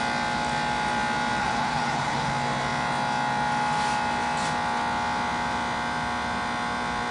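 Ascaso Dream Up V2 espresso machine's vibratory pump running steadily under pressure while pulling a shot through an ESE pod: a steady, fairly quiet buzz.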